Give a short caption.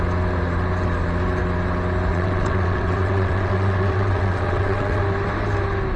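1971 Land Rover Series 2a Marshall ambulance driving along, its engine and drivetrain running steadily, heard loud from inside the cab.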